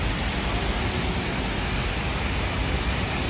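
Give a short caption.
Steady rushing noise with a low rumble underneath, unchanging throughout.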